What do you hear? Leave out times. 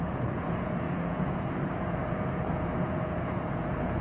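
Metro-North electric commuter train standing at the platform, its onboard equipment giving a steady hum.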